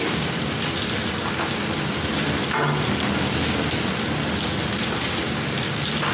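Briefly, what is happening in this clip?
A salmon steak frying in oil in an iron skillet.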